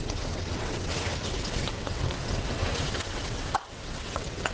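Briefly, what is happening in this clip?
Pork ribs sizzling steadily in a pan of barbecue sauce over a low flame, with three brief drops in the sound.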